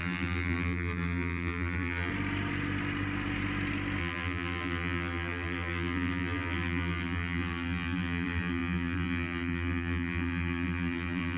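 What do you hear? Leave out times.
John Deere compact tractor's diesel engine running steadily as it drives a front-loader hay fork into piles of grass clippings and lifts a load.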